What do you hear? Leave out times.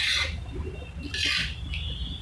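Steel spoon clinking and scraping against a steel plate while scooping fried rice.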